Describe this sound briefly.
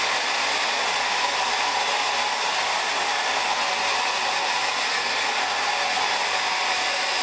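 Handheld electric hair dryer running steadily, an even rushing blow of air with a faint motor whine, used to dry a poodle's coat.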